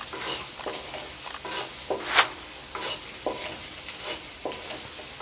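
Wooden spatula scraping and knocking against a metal kadai as sliced onions, garlic and scrambled egg are stirred, with a light sizzle of frying underneath. The strokes come repeatedly, about two or three a second.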